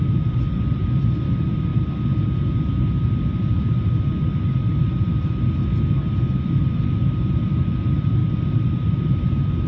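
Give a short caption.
Steady cabin noise inside a Boeing 777-200 in flight: a deep, even rumble of engines and rushing air, with a thin steady tone above it.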